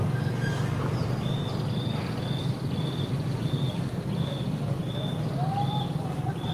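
A bird calling a short high note over and over, about twice a second, starting a second or so in, over a steady thin high insect buzz. A lower single whistle comes near the end, and a low steady rumble runs underneath.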